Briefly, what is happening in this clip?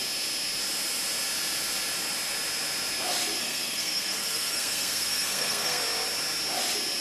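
Machine spindle drilling steel with a Dormer R457 solid carbide drill under coolant spray: a steady hiss with a high, even whine.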